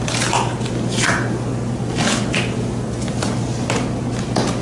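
Short, soft rustles and puffs of breath from a woman doing side crunches on a foam exercise mat, about five in the space of a few seconds, over a faint steady low hum.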